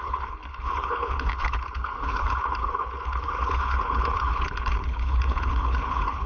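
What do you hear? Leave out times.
Mountain bike riding fast down a rocky dirt singletrack: tyres rolling over dirt and loose rock, the bike rattling with sharp knocks over bumps, over a steady rumble of wind on the microphone.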